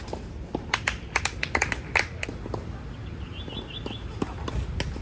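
Tennis rally on a clay court: a sharp racket hit on the ball right at the start, then a quick cluster of hits, ball bounces and footsteps over the next second or so, and another sharp hit about five seconds in. A brief high chirping comes in near the middle.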